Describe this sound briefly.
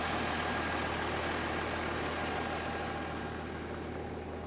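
Big Valtra tractor's diesel engine running at a steady speed while spreading dung.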